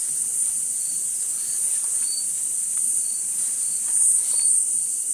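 Night insects: crickets trilling steadily at a high pitch, with shorter chirps recurring at a somewhat lower pitch.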